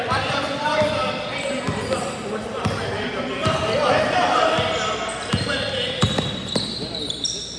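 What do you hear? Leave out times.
Basketball game in a gym: a basketball bouncing on the hardwood court over players' footsteps and indistinct shouting voices, echoing in the large hall.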